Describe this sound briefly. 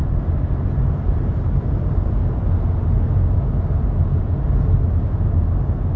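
Steady low rumble of a car being driven, heard from inside the cabin: engine and road noise, even throughout.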